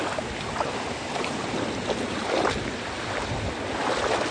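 Shallow surf washing over sand, with wind on the microphone, broken by a few short splashes as a small hooked fish is reeled in through the shallows.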